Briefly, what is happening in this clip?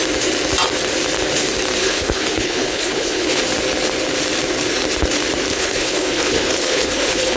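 Shielded metal arc (stick) welding overhead at about 110 amps: the electrode's arc crackles and sizzles steadily, with a few sharp pops and a steady hum underneath.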